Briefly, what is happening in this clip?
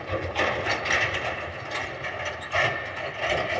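A running machine clattering and rattling steadily, with irregular clanks over a constant hum.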